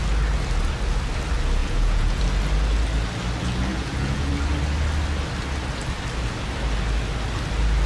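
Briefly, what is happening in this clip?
Steady rain falling on concrete and into a puddle: a dense, even hiss of drops, with a low rumble underneath.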